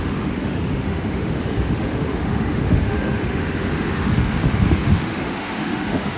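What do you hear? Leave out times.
Wind buffeting a phone's microphone on a beach.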